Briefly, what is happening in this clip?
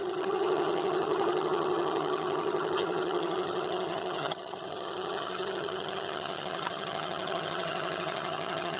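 1967 Honda Z50M mini bike's small single-cylinder four-stroke engine idling steadily on its stand, a fast even putter.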